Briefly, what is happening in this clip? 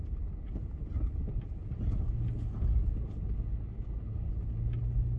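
Four-wheel-drive vehicle driving over a rough dirt track: a steady low rumble of engine and tyres, with frequent knocks and clatter from stones and the suspension.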